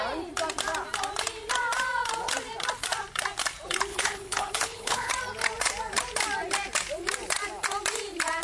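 A group of women clapping fast and unevenly to a Jeng Bihu dance while their voices sing along over the claps.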